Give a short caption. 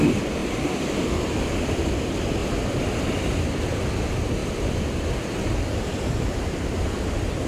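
Steady rush of river water pouring over rapids, with wind buffeting the microphone.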